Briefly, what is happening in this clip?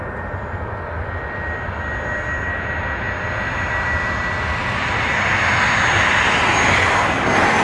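Twin-engine jet airliner on its takeoff roll and lift-off: a high engine whine slowly rising in pitch over a rushing roar that grows steadily louder.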